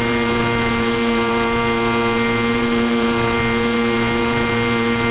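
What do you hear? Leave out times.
Electric motor and propeller of a fixed-wing FPV plane running at steady throttle, heard from aboard the plane: an unchanging droning hum with a hiss of rushing air over it.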